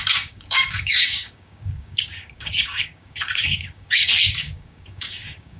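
Pet budgerigar chattering and talking in a run of short, high-pitched phrases, about eight in six seconds.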